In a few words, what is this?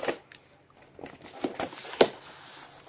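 cardboard box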